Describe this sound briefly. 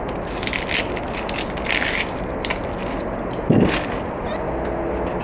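Onions being peeled and trimmed by hand with a kitchen knife.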